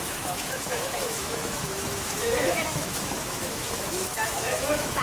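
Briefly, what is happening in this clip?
Steady rain falling, with voices calling out over it at intervals.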